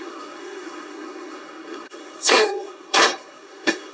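The drill press's hinged top pulley cover being shut: two loud knocks under a second apart past the middle, the first with a short ring, then a small click near the end.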